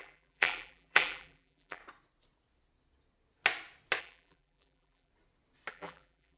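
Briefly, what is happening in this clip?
Chef's knife cutting button mushrooms on a plastic cutting board: sharp, irregular knocks of the blade against the board, often in quick runs of several.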